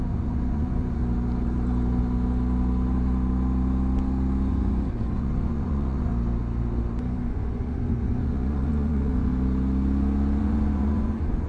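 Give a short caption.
Benelli TRK 502X's parallel-twin engine running while riding, its pitch stepping up and down with gear changes and throttle.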